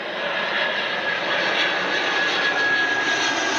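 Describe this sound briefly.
ANA Cargo Boeing 767 freighter on final approach passing low overhead.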